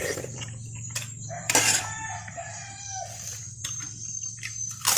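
Close-up eating sounds: chewing a spoonful of clear vegetable soup with boiled egg, with two louder wet mouth noises, one about two seconds in and one near the end. A rooster crows in the background for about a second and a half, starting about two seconds in, over a steady low hum.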